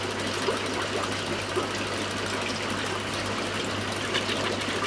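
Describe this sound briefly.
Aquarium water trickling steadily over a low, even hum.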